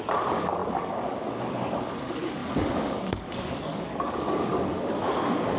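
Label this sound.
bowling ball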